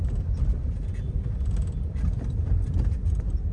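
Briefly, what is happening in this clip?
A car driving along a town street: a steady low rumble of engine and road noise, with small clicks and rattles scattered through it.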